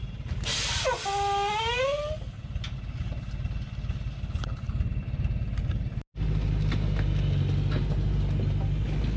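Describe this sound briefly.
Loaded logging truck's diesel engine running steadily in low gear as it crawls uphill on a dirt forest track.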